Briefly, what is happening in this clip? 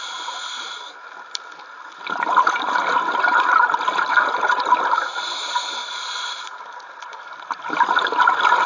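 Scuba diver breathing through a regulator underwater.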